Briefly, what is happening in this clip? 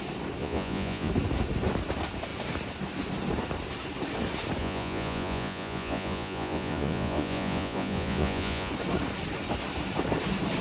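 Passenger train coach running along the track, heard from the open doorway: a steady rumble of wheels on rails with a clickety-clack of wheels passing over rail joints.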